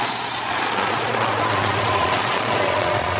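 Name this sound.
train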